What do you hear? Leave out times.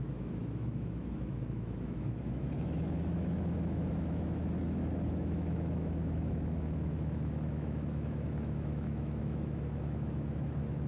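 Avro Shackleton's Rolls-Royce Griffon V12 piston engines running on a ground run, turning contra-rotating propellers with a steady hum.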